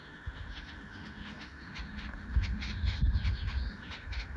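Wild birds chirping and singing, a dense run of short high calls, over a steady outdoor hiss. Low rumbling thuds come in about halfway through, the loudest a little after three seconds.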